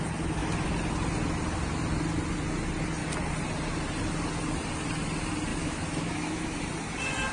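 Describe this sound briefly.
Traffic through flooded streets.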